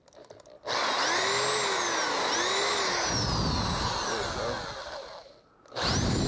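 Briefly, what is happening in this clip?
Cordless drill motor run in bursts.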